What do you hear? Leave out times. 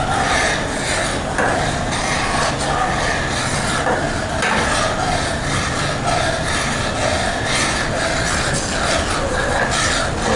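Steel spoon stirring milk and custard in a stainless-steel saucepan, rubbing against the pan with a few sharper clinks scattered through.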